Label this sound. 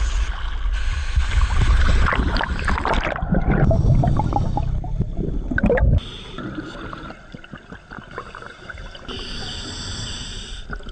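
water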